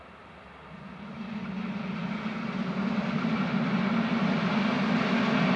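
Approaching diesel-hydraulic push-pull train, a DB class 218 locomotive pushing its coaches, growing steadily louder from about half a second in. A steady low engine drone runs over rising wheel and rail noise.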